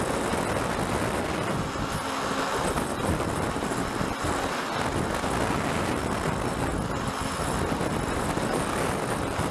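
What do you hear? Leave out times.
Steady rushing noise of a remote-controlled aircraft in low flight: motor and propeller whine mixed with wind over its onboard camera microphone.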